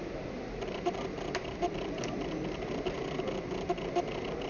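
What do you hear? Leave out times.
Steady whir of an electric pedestal fan under a faint murmur of voices.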